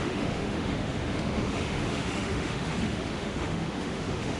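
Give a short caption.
Waves washing against the boulders of a breakwall, with wind buffeting the microphone.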